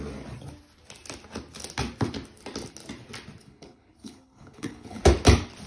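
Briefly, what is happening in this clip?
Packing tape being cut and torn open along the top seam of a cardboard shipping box.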